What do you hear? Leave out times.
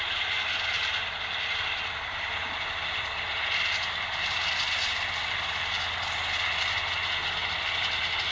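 Tractor with front and side mowers cutting grass, heard from across the field: a steady mechanical drone with a faint thin high tone.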